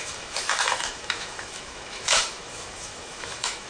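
Cat chewing and tearing a newspaper: faint, scattered crinkles and small rips of paper, with the loudest about two and a half seconds in.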